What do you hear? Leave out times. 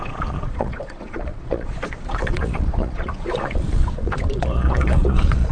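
Wind rumbling on the microphone and water lapping against a small boat's hull, with scattered knocks and clicks from gear being handled on board.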